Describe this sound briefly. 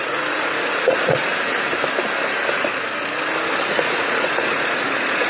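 ATV engine running as the quad is ridden through a shallow stream and up a rough jungle trail.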